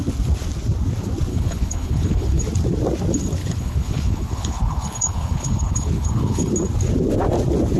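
Low rumble of wind buffeting a handheld phone's microphone during a dog walk, with soft irregular steps, growing louder near the end.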